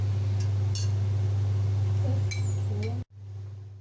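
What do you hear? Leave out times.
Steady low electrical hum with an even hiss, typical of a kitchen fan.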